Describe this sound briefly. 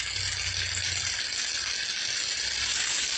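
Masala-coated Indian mackerel shallow-frying in oil in a non-stick pan.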